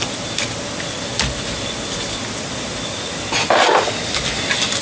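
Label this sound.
foil wrapper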